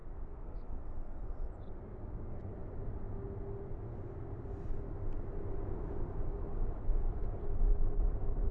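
Airbus A380's four Rolls-Royce Trent 900 jet engines at taxi power: a steady rumble, with a faint steady whine that comes in about two and a half seconds in.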